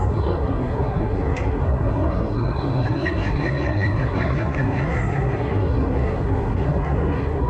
Sijsjesgaarde, Ganshoren, Belgium - Marais de Jette
recording trip with Stijn Demeulenaere and Jan Locus
Lom Uzi's + MixPre3
14 February 2019